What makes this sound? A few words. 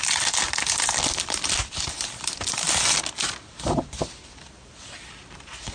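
plastic wrapper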